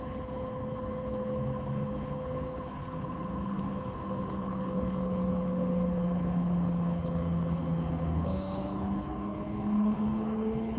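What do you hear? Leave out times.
Kintetsu 22000-series electric train pulling away from a station, its VVVF traction inverter and motors whining over wheel-on-rail noise.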